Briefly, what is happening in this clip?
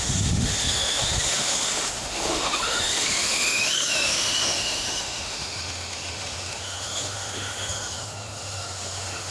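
Redcat Volcano EPX 1/10-scale electric RC monster truck's motor and gears whining, the pitch rising and falling over and over as the throttle is worked.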